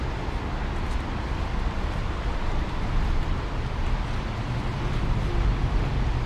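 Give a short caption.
Steady road traffic noise: a continuous rumble of passing cars with no sharp events.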